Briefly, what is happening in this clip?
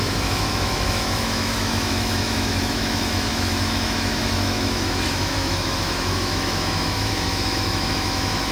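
Steady drone of running shop machinery.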